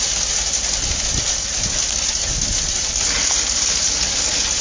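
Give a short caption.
Allis-Chalmers WD45 tractor engine running steadily as the tractor moves up on a bale, with the mounted roto bale loader working.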